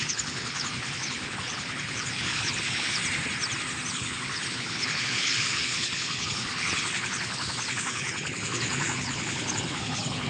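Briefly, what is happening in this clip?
Helicopter running, a loud steady whir with a fast, even beat from the rotor.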